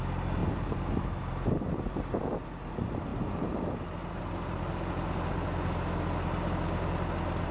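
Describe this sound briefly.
The Cummins M11 10.8-litre inline-six diesel of a Ford Aeromax L9000 dump truck idling steadily.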